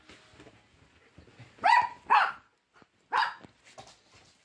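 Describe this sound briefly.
Poodle barking.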